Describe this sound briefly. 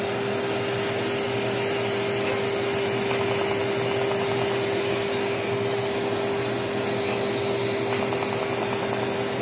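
Er:YAG resurfacing laser system running during treatment: a steady mechanical hum, like a fan or pump, with one strong unchanging tone.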